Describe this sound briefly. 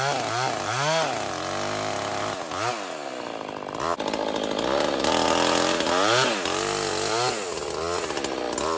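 Husqvarna Rancher 450 two-stroke chainsaw cutting through a small tree trunk near the ground.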